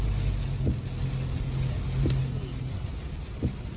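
Inside a car driving in heavy rain: a steady engine and road hum with rain on the car, and a short thud from the windscreen wiper about every second and a half.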